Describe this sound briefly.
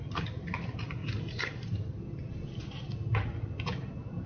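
Clear slime being worked by hand.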